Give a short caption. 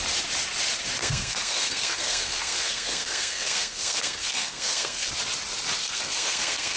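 A cloth wiping a countertop: continuous rubbing in quick back-and-forth strokes.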